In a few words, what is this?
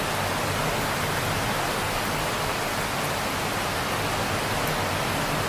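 rain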